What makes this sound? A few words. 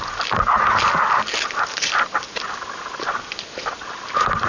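footsteps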